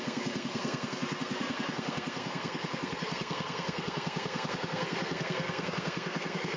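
Quincy QR-325 belt-driven air compressor pump, run by a 5 hp single-phase motor and slowed to about 620 rpm, running under load and building tank pressure with a fast, even pumping beat. A loud hiss cuts off just after the start.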